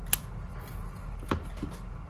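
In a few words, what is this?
clicks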